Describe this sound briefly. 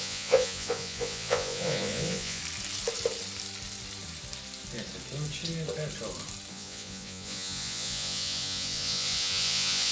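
Minced pork sizzling in a nonstick frying pan, stirred with a wooden spatula that scrapes and knocks against the pan.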